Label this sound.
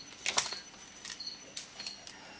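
plastic bag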